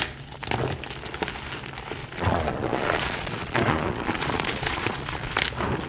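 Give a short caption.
Clumps of dry, dusty earth being crushed and crumbled in bare hands: a steady run of gritty crunches and crackles, with sharper cracks now and then.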